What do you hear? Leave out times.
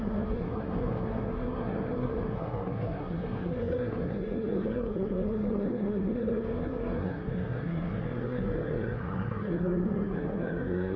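KTM RC200's single-cylinder engine running while being ridden.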